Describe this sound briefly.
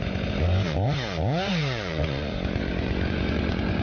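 Crane truck's engine running steadily.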